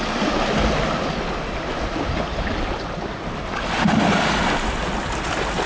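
Sea waves washing against a rocky shore, with wind noise on the microphone. There is a short louder sound about four seconds in.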